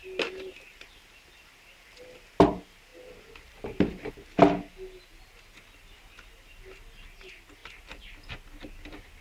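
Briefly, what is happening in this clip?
Scattered sharp clicks and knocks of plastic miniature circuit breakers being handled and fitted together on a bench.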